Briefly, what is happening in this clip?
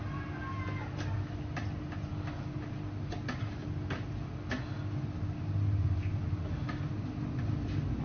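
Hands working wet masala marinade into whole tilapia in a steel plate, with scattered small sharp clicks of the hand and fish against the steel. A steady low hum runs underneath.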